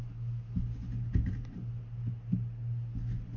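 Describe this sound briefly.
Small hard clicks and taps as a Penn Spinfisher 750SSM reel's side cover plate is seated onto the gearbox and its small screws are handled.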